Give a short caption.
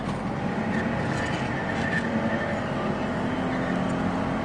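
Miniature model car running on a wet skid-pan track.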